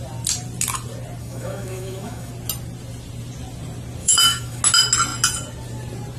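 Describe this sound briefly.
Metal spoon and fork clinking and scraping against a plate while eating, in short sharp strikes with a brief ring.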